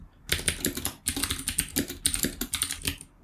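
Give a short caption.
Typing on a computer keyboard.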